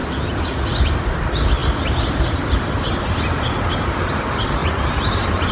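Songbirds chirping, many short high calls repeating throughout, over a steady low background rumble.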